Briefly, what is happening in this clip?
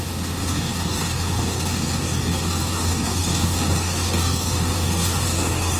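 Kubota DC-95 rice combine harvester running under load as it cuts and threshes: a steady, loud diesel engine drone with the whirring of the header and threshing machinery.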